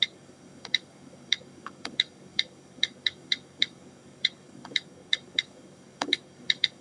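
iPod touch on-screen keyboard key clicks, one short, faint click per key press, about twenty at an irregular typing pace as a short sentence is typed out.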